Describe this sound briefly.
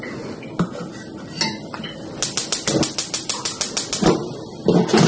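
Kitchen work sounds: dishes, pots and utensils knocking and clinking, with water running at times.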